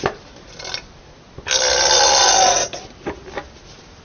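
A plastic quart bottle of gear oil being handled as its nozzle comes out of a GM 14-bolt axle's fill hole: a light click just after the start, then a loud, noisy rasp lasting about a second near the middle.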